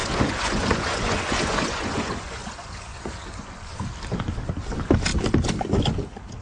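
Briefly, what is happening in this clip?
Wind buffeting the microphone over water sloshing against a kayak hull while a standing paddler rocks the kayak to test its stability.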